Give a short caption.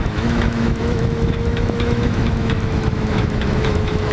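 Honda CBR600 F4's inline-four engine running hard under way.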